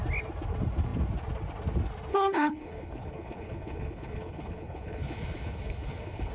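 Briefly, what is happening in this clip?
BR Class 24 diesel locomotive D5054 running.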